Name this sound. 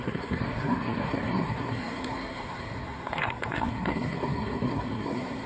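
scuba regulator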